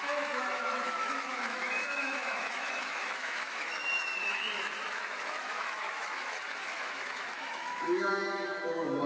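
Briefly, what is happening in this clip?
Large audience applauding steadily, with scattered voices in the crowd.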